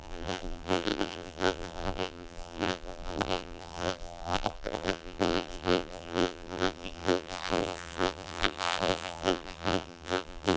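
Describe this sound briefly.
Close-miked crunching of refrozen freezer frost being bitten and chewed.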